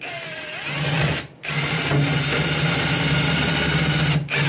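Cordless impact driver driving a fastener into wood. It runs in bursts: a short spin-up with a rising pitch, a brief stop, about three seconds of steady running, then a short break and it starts again near the end.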